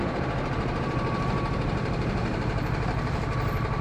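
Single-cylinder Honda GX270 four-stroke engine of a SODI RT10 rental kart running steadily at low revs, close to idle, with no revving.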